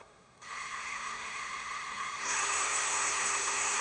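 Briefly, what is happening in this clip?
DeWalt DCS377 Atomic 20V brushless compact band saw running unloaded with its cover open. It starts at a lower speed.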